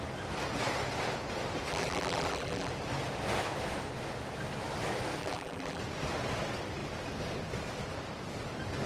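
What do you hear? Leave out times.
Autorack freight cars of a long train rolling past: a steady rushing rumble of steel wheels on the rails.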